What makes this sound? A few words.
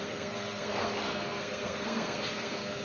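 machine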